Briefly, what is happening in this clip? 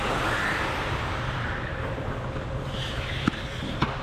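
Ice hockey play: skate blades scraping on the ice over a steady low hum, with sharp clacks of sticks and puck.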